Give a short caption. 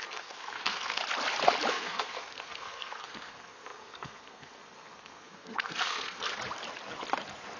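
A big hooked catfish thrashing at the water's surface, throwing up splashes in repeated bursts with quieter gaps between.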